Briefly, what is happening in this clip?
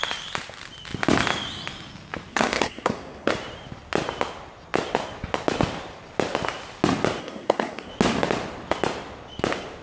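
Fireworks going off.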